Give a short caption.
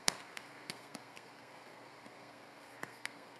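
Hands patting and turning a hollow clay rattle form: a scatter of faint soft taps.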